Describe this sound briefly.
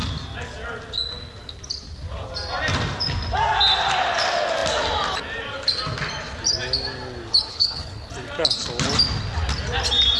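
Volleyball rally in a gym: players and spectators shouting and cheering, echoing in the hall, with sharp hits of the ball and brief sneaker squeaks on the court floor.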